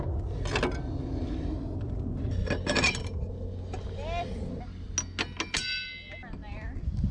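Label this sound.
table saw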